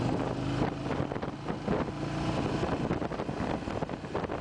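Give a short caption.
2008 Harley-Davidson Fat Bob's Twin Cam 96 V-twin running under way on the ride.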